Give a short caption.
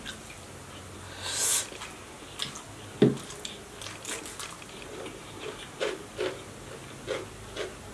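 Close-up eating sounds: scattered wet mouth clicks and chewing, with fingers squishing rice on steel plates.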